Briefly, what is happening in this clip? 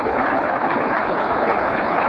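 Audience applause.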